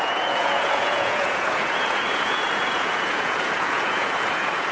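Concert audience applauding steadily, with long high whistles over the clapping.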